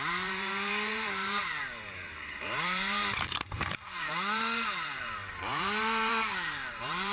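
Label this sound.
chainsaw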